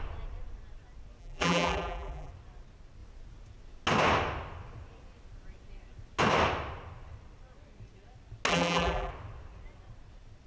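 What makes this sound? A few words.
gunshot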